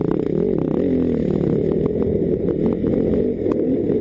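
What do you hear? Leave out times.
Dirt bike engine running under way, its revs rising and falling as the rider works the throttle.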